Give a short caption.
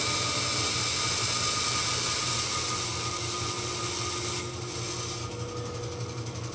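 Vertical bandsaw running with a steady motor hum while a brass bar is fed into the blade.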